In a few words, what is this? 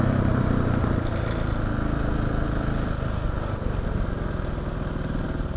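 motorcycle engine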